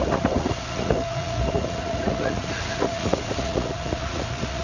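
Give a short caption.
A ferry's engine drones steadily underway, with a constant mid-pitched whine over the low hum.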